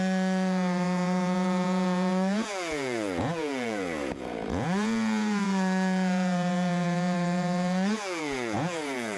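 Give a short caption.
STIHL MS 500i fuel-injected two-stroke chainsaw cutting into a red oak log.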